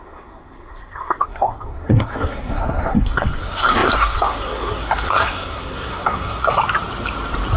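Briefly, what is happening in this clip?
Shallow forest stream trickling and gurgling over stones and sand, with scattered small splashes and drips.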